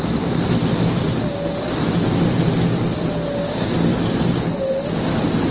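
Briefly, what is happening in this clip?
A 250 W electric-scooter hub motor spinning up long plastic test rotor blades.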